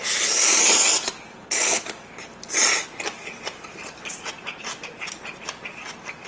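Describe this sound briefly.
Close-miked eating sounds from cold yeolmu bibim noodles and fried dumplings.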